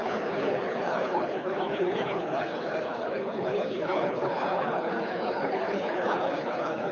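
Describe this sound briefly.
Many people talking at once in a room: indistinct, overlapping party chatter with no single voice standing out.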